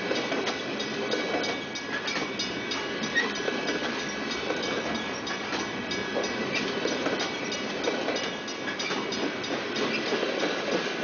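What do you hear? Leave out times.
A freight train's flatcars rolling past.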